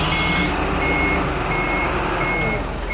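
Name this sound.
forklift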